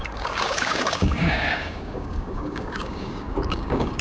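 Water splashing beside a small boat as a hooked skippy (silver trevally) is brought to the boat. There is a dull knock about a second in and a few sharp clicks near the end.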